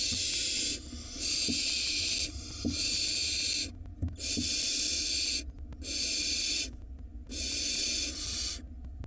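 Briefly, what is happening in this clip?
Barn owl nestlings' begging calls.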